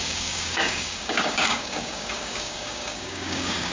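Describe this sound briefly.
Hot oil sizzling in a cast-iron skillet as mung bean pancakes fry, a steady hiss.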